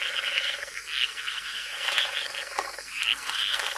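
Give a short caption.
Chorus of Madagascan golden frogs calling at a rain pool.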